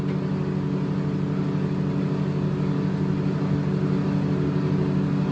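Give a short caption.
Corley circle sawmill running at a steady, even speed, its drive engine humming.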